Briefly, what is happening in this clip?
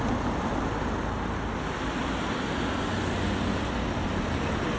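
Road traffic driving across a railway level crossing as the barriers lift: cars and a van pulling away and passing close by, steady engine and tyre noise.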